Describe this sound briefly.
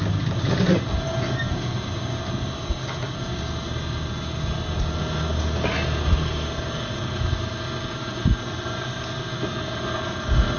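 Industrial sewing machine running and stitching.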